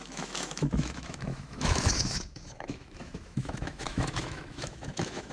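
Hands rummaging in a cardboard box, crinkling paper packing and plastic bags and rustling the cardboard flaps, with a louder crinkle about two seconds in.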